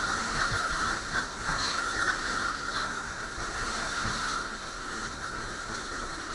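Rushing stream water pouring over rocks and a small waterfall, a steady even rush.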